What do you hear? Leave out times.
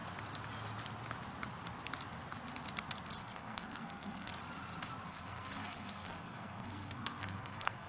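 Northwestern crows pecking sunflower seeds off a gravel path.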